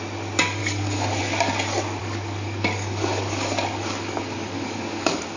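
Long metal spoon stirring and scraping chicken korma masala in a steel pot as it fries in oil, with sizzling and sharp clinks of the spoon against the pot about half a second in and twice near the end. A steady low hum runs underneath.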